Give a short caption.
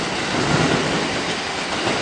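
Electric train running through the station, its wheels clicking steadily over the rail joints.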